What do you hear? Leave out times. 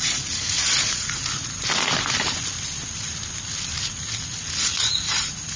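Thin plastic bag crinkling and rustling as it is handled and tied by hand, in irregular short rustles.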